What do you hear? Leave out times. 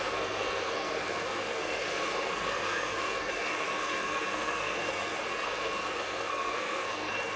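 Handheld hair dryer running steadily as it blow-dries short hair: a loud rush of air with a faint steady motor whine.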